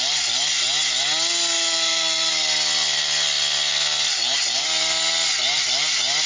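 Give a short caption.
Husqvarna two-stroke chainsaw running at full throttle while ripping lengthwise along a large log. The engine pitch sags and recovers again and again as the chain loads up in the wood.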